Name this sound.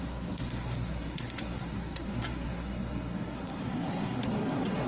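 distant engines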